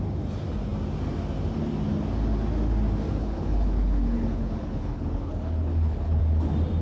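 Steady low engine rumble: the Royal Enfield Standard 350's single-cylinder engine idling.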